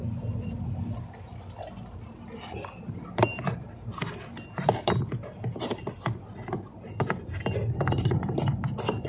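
Irregular plastic clicks and knocks as a new blower motor speed control module (the blower resistor block) is handled and pushed into its slot in the heater/AC housing under the dashboard, over a steady low hum. The clicking starts about two and a half seconds in.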